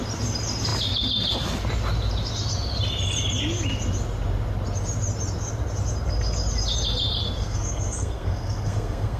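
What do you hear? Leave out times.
Outdoor ambience of wild birds chirping and calling.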